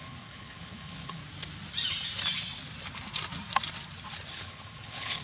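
Rustling and crackling of dry leaves as a long-tailed macaque walks over them, with a few sharp crackles, over a steady low rumble.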